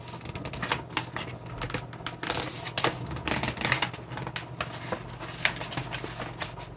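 Paper rustling and crinkling in quick, irregular bursts as a folded paper guide and snack packaging are handled and leafed through, dying down about six and a half seconds in.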